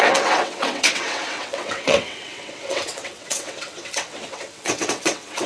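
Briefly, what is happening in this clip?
Computer cables and equipment being handled on a wooden desk.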